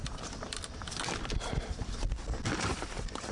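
A plastic lower dash panel being pulled down off its push clips, with a series of plastic clicks, knocks and rattles as the clips let go.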